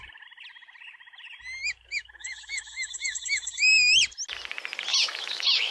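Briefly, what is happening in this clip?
Ground squirrel making high, squeaky chirping calls in quick series.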